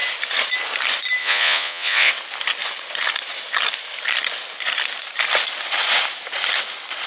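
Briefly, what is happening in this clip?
Small metal hand scoop digging and scraping into forest soil under dry leaf litter, the leaves and grit crunching in quick, irregular strokes.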